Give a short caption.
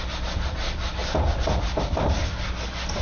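A felt whiteboard eraser wiping a whiteboard in quick, even back-and-forth strokes.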